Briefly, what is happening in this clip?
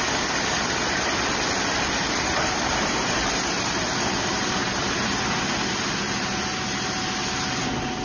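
D&S Quicksilver automatic car wash running.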